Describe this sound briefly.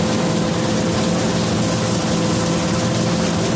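Combine harvester running steadily while harvesting soybeans: an even machinery drone with a constant hum, heard from the cab.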